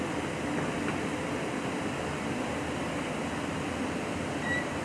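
Steady background hum and hiss of room noise, such as ventilation, with a brief high tone near the end.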